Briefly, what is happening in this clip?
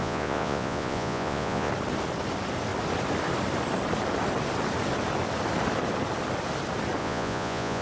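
Cessna 172's piston engine and propeller running steadily, with rushing air, as a continuous even drone.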